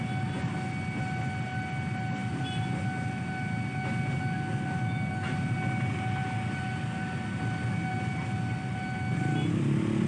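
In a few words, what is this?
crossing alarm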